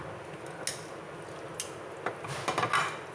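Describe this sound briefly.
Steel cleaver chopping through a raw chicken's neck bones onto a plastic cutting board. The knocks come singly and in pairs at irregular intervals.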